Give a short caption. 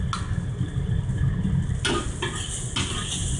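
A metal wok ladle clinking and scraping against the wok and plate as stir-fried food is dished out. There are sharp clinks at irregular intervals.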